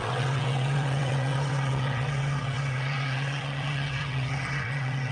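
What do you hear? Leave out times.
Off-road buggy's engine held at high revs under load as it climbs a muddy slope with its wheels spinning and throwing mud. It runs steadily and loudly.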